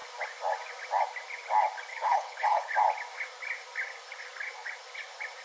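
Recorded Hartlaub's turaco calling: a run of about six rough, evenly spaced notes, roughly two a second, over the quick steady chirping of other birds in the background. The recording is played back over a video call, so it sounds thin, with no bass.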